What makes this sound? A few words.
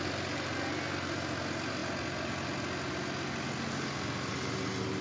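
tractor engine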